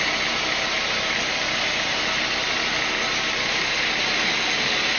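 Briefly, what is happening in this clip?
Band sawmill cutting lengthwise through a teak log: the blade running in the wood over the saw's drive, a continuous steady noise with a steady high tone in it.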